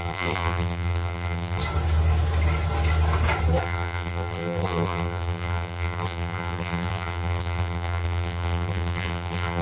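Metal spoon stirring sauce in a frying pan, with light scrapes and ticks against the pan and one sharp clink about half a second in, over a steady low hum.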